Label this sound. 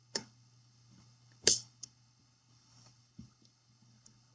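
clicks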